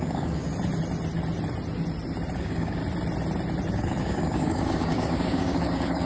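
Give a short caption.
Diesel garden tractor engine working hard under load while pulling a weight-transfer sled. It makes a steady, loud drone whose pitch wavers slightly as the load changes.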